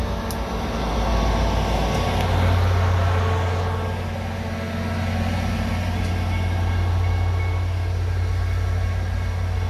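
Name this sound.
train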